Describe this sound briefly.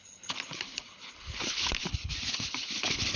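Crackling and rustling of dry grass and leaves, with knocks and clicks on a plastic jar as a cobra is let out of it into the undergrowth.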